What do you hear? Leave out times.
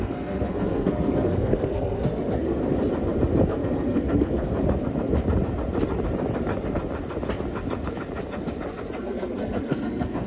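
Passenger coaches of a steam-hauled train running along the track, heard from an open carriage window: a steady rumble of wheels on rails with frequent light clicks and clacks over the rail joints.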